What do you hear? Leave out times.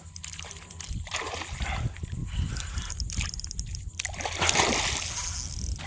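A hooked redfish (red drum) thrashing and splashing at the water's surface in several irregular bursts, over a steady low rumble.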